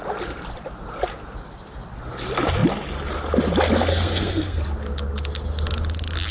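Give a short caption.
Fishing reel on a rod clicking rapidly and unevenly for most of the time while a hooked fish is played on the line.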